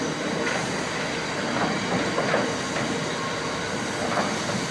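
Freight train hopper wagons rolling across an old iron-arched railway bridge: a steady rumble with irregular short knocks from the wheels.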